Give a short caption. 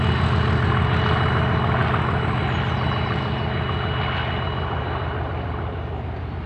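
Class 37 diesel locomotive hauling a test train past.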